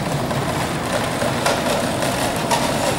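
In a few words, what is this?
tram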